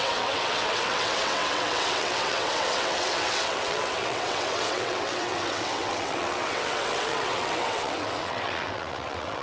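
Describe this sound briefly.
A pack of winged sprint cars racing at speed, their V8 engines running flat out as one loud, unbroken din whose pitch swells and falls as cars go past and back off for the turns.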